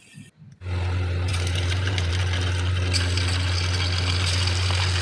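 Hot oil sizzling steadily as rice-flour kurkure rings deep-fry, over a steady low hum. The sound starts abruptly about a second in and drops out briefly near the end.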